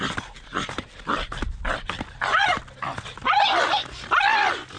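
Human performers vocally imitating animal cries: a string of short yelping, dog-like calls, each rising and falling in pitch.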